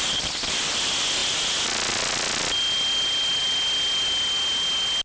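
Electromagnetic interference from a phone charger in quick-charge mode, made audible through the Ear Tool, an inductive-sensor EMI detector. It is a loud, steady hiss with thin, high whines on top. The whines change pitch about half a second in and again about two and a half seconds in, and the sound cuts off suddenly near the end.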